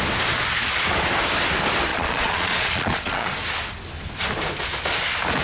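Bedding and clothing rustling as people shift about on a bed, with a few soft knocks and brushes standing out, the clearest about three seconds in.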